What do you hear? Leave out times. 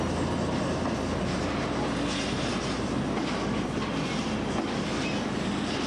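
Freight train of loaded car-carrier wagons rolling past close by.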